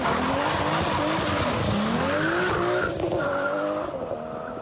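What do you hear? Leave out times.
High-performance car engines revving hard and dropping back in a series of short clips, with spinning tyres squealing during skids and burnouts, including a Nissan Skyline sedan doing a smoky burnout.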